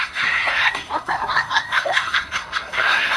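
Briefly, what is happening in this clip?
Animal calls: a rapid run of short, sharp notes.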